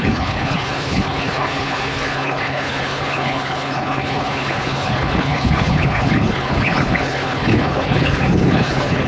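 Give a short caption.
Quadcopter camera drone's propellers whining with several steady tones while it hovers and flies overhead.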